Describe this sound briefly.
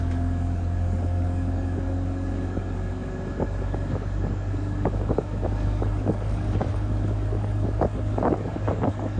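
Alexander Dennis Enviro200 single-deck bus heard from inside the saloon while under way.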